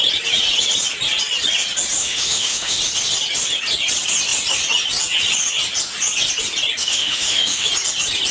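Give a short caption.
Many small caged birds chirping and squeaking together in a dense, unbroken, high-pitched chatter.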